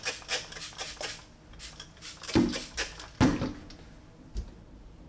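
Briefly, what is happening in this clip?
Cloth rubbing a chrome kitchen faucet in a quick run of short scrubbing strokes.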